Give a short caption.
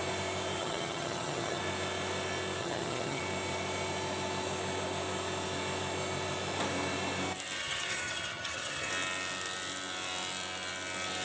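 Stationary thickness planer, modified for a slower feed, running steadily.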